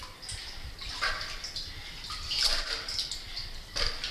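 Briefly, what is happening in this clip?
Water sloshing and splashing irregularly as cavers wade chest-deep through a cave stream, over a steady rush of flowing water.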